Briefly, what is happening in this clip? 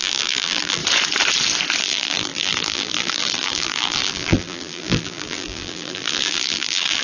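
Baseball card pack wrappers being torn open and crinkled by hand, in several bursts of crackling, with a few short knocks in between.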